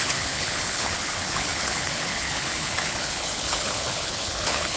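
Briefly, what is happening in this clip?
Steady rush of flowing water that grows gradually louder.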